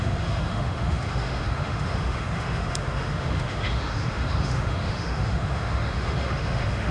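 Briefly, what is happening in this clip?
Eggs frying on a black iron griddle over a wood fire: a couple of sharp taps as an egg is cracked.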